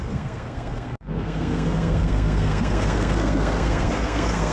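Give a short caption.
River water splashing and rushing around a kayak, with wind buffeting the microphone.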